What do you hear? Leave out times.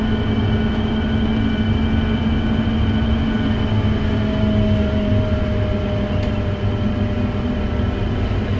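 Scania K270UB bus's five-cylinder diesel engine running as the bus drives, heard from inside the passenger cabin as a steady loud drone with a thin high whine over it. The engine sounds like a Lanz Bulldog tractor, which the owner blames on an exhaust manifold leak or bad valves.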